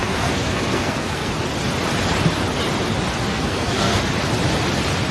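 Storm at sea: a steady rush of heavy rain, wind and crashing waves, beginning to fade near the end.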